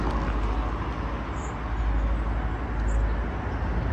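Steady outdoor background noise: a low rumble with a fainter hiss above it.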